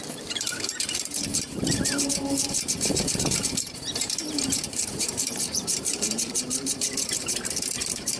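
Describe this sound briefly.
Socket ratchet wrench clicking in quick runs with short pauses as it spins an exhaust nut off a stud at the tail-pipe end of a catalytic converter.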